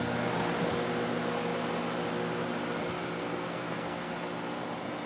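Payne PH15 heat pump outdoor units running in heat mode: a steady low compressor hum under the even rush of the condenser fans.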